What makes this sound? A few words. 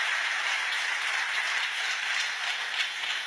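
applause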